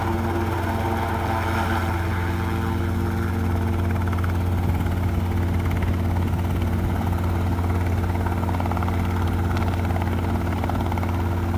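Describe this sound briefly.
Light two-bladed helicopter running steadily in a low hover while it pivots in place, a steady low drone of rotor and engine.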